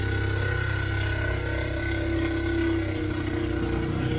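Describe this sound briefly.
Motor vehicle engine running steadily at idle.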